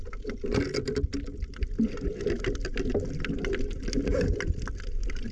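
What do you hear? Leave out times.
Muffled underwater rumble and gurgling of water, with scattered clicks.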